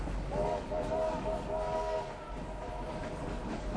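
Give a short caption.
Heritage steam train carriage running along the track: a steady loud rumble with wheels clattering on the rails.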